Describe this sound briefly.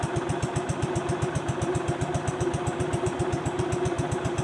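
Kohler 16 HP engine in a Bobcat 610 skid steer running steadily.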